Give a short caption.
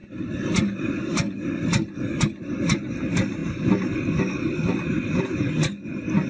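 Antique flywheel stationary engines running with a steady low rumble.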